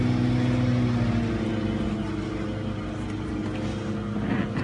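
Car engine idling steadily, its hum shifting slightly about one and a half seconds in, with a few faint clicks and rustles.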